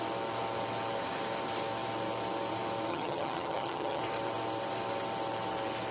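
Storch STOL aircraft's engine and propeller running at takeoff power, a loud steady drone with an even hiss of rushing air, as the plane lifts off and climbs out low.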